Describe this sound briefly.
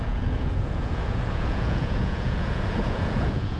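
Isuzu D-Max ute's diesel engine running with tyre noise as it drives along dirt and sand tracks toward and past the camera, in three clips.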